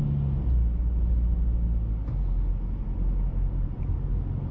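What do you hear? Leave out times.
In-cabin sound of a BMW X3 F25 2.0d's four-cylinder diesel engine with ZF automatic gearbox on the move.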